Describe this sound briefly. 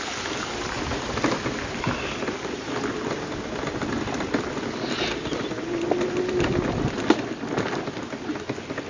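Steady rushing, rain-like noise.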